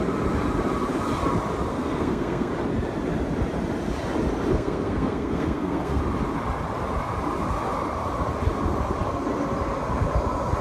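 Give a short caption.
Kawasaki R68A subway train pulling into an underground station and running past along the platform: a continuous steel-wheel-on-rail rumble with a few sharp clacks over the rail joints.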